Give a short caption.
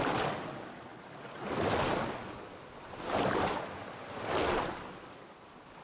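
Water washing in waves.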